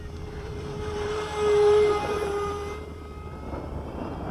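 Electric ducted fan of a 70 mm EDF model Alpha Jet on a 4-cell battery, whining as the jet makes a pass. It swells to its loudest about two seconds in, then fades as the plane moves away.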